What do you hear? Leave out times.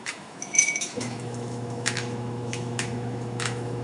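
Chocolate chips clicking and rattling in a glass jar as they are picked out by hand. A few brief ringing clinks of the glass come in short clusters.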